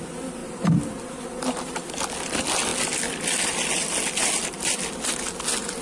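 Honeybees buzzing around an open hive, with a sharp knock about half a second in, then a plastic bag crinkling for several seconds as the honey-smeared uncapping fork is put into it.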